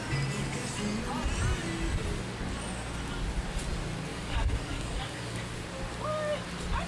Soundscapes > Urban
walking on the street